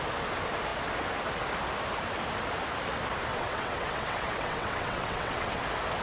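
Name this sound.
stream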